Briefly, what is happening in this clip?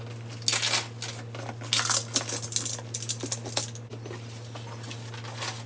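Rustling and crinkling of clothes, bags and toiletries being handled and packed, in irregular short bursts, over a faint steady low hum.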